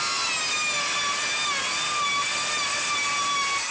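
Battery circular saw, its blade mounted backwards, cutting through two stacked vinyl soffit panels. It runs loud and steady with a high, slightly wavering whine, and the cut ends just at the close, where the noise drops away.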